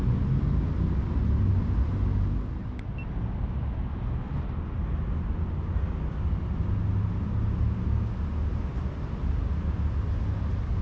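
Steady low rumble of outdoor street noise, with a single sharp click about two and a half seconds in.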